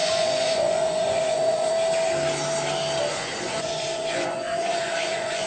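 Keromee corded handheld vacuum cleaner running steadily, a high motor whine over rushing suction air, its crevice nozzle working along the edge of a shaggy rug.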